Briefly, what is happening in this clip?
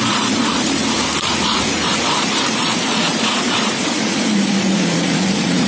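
A knife cutting through the fibrous, watery stem of a banana plant on a stone surface: a string of crisp cuts and clicks at irregular intervals.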